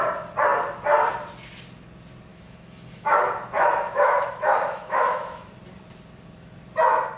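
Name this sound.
dog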